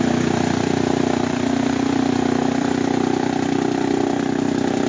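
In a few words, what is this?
chaff cutter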